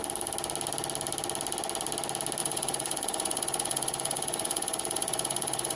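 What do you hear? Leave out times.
Steady mechanical whir of a film projector running.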